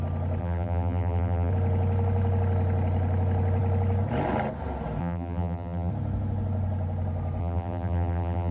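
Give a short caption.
2021 Audi SQ8's twin-turbo V8 running at a steady fast idle after a cold start, heard at the sport exhaust tailpipes.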